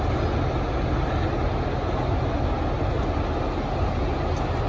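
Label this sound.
ambience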